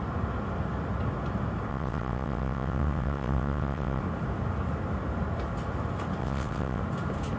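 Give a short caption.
E5 series Shinkansen train running at reduced speed, a steady low rumble of the running gear on the track.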